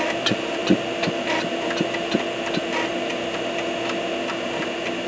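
Amiga floppy disk drive reading a disk as a program loads from it: soft ticks about three a second as the head steps, dying away about two and a half seconds in, over a steady hum.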